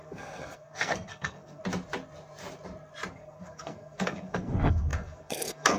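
Irregular plastic-and-metal knocks, clicks and scrapes as a car's turbo intercooler is worked loose and pulled out of the front end. A heavier sliding shuffle comes about four seconds in, over a faint steady hum.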